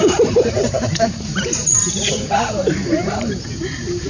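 A jumble of overlapping voices: short, bending squeaky calls and chatter, with a brief high whistle about halfway through.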